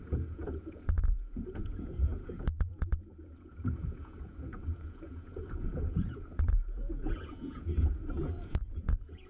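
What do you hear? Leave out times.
Small fishing boat rocking on open water: water lapping and slapping at the hull over a low rumble, with scattered sharp knocks and clicks.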